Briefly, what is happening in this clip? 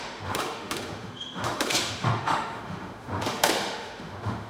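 Squash rally.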